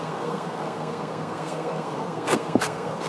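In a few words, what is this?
cat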